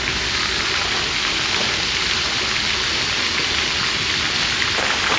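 Steady rain falling, an even hiss with a few scattered drop ticks.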